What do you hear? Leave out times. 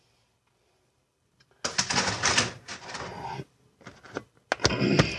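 Clattering and rattling of kitchen items being handled on a counter, in three bursts.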